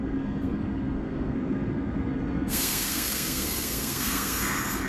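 R62A subway train standing at the platform with a steady hum, then about two and a half seconds in a sudden loud hiss of air from its brakes releasing, lasting a little over two seconds.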